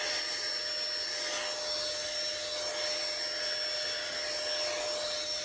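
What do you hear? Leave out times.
Played-back recording of an electric appliance motor running.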